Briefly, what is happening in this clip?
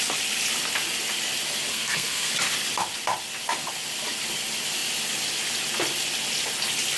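Scattered sharp clicks and knocks of kitchen utensils.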